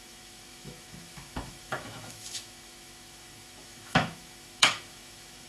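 Half a dozen short, sharp clicks and knocks of a hand working at a window's fittings, the two loudest about three and a half and four and a half seconds in, over a faint steady room hum.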